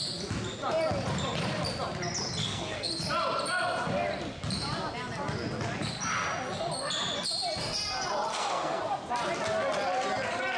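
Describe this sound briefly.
Basketball game sounds in a gym: the ball bouncing on the hardwood court with many short knocks, amid indistinct voices of players and spectators, all echoing in the large hall.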